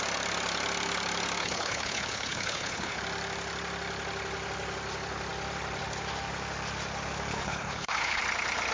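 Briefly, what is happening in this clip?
Vintage Fordson tractor engines running steadily under load while pulling ploughs.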